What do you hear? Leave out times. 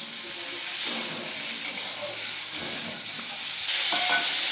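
Vegetables sizzling in hot oil in a steel wok while a metal spatula stirs them, with a steady hiss and the spatula now and then knocking and scraping against the pan.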